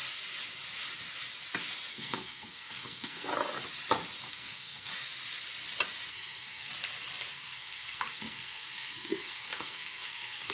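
Prawn heads frying in oil in a metal pan: a steady high sizzle. A metal spatula scrapes and clicks against the pan at irregular moments as the heads are stirred toward golden brown.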